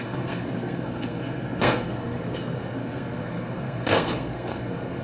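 Two sharp knocks on a work surface about two seconds apart, each ringing briefly, the second followed by two lighter taps, with a few faint ticks before them. They come as the pulled sugar log and tools are handled on the mat, over a steady hum of kitchen ventilation.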